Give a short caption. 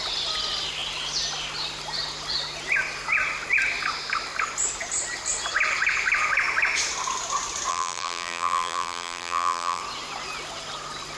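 Rainforest ambience of frogs and birds calling: repeated short pulsed calls alternate with high whistles and gliding notes.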